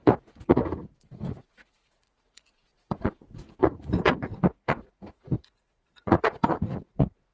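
Old wooden file handle being split and pulled off the steel tang: quick runs of sharp cracks, knocks and clatter of splintering wood and tool contact, in three spells with short pauses between.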